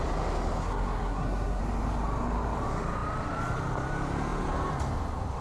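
Motorcycle riding along a road: the engine running under heavy wind rumble on the microphone, with a faint tone that rises slowly through the middle.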